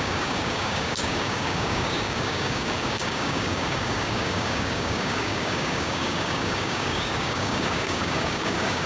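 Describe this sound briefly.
Steady outdoor hiss of running water or wind, broken by a few sharp snaps.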